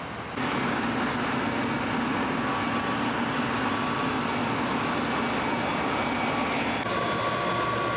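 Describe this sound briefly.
Self-propelled cotton picker running as it harvests: a steady engine and machinery noise with a high whine.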